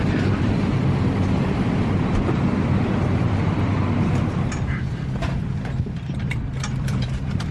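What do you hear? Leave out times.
Cabin ambience of a parked Airbus A319 during boarding: a steady air-conditioning hum with low droning tones.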